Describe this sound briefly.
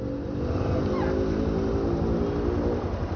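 City street traffic.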